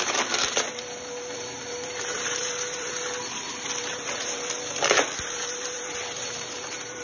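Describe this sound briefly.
Upright bagless vacuum cleaner running over carpet: a steady motor whine with a hiss of rushing air. Irregular sharp clicks and crackles sound as scattered dry crumbs rattle up into the nozzle.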